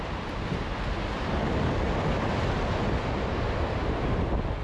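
Sea waves surging and washing among the concrete tetrapods of a breakwater, a steady rush of surf, with wind rumbling on the microphone.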